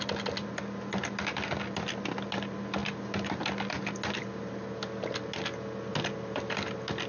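Keystrokes on a computer keyboard: irregular runs of sharp clicks, typed in quick bursts with short pauses. A faint steady hum sits underneath.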